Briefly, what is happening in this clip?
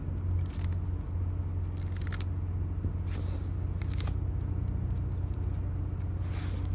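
A Sudanese sulcata tortoise biting and tearing at a thick, fibrous cactus pad with its beak, giving irregular crunching bites over a steady low hum.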